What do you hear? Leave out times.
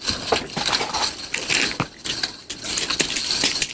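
Water running and splashing, with small clicks, in several stretches broken by brief silences.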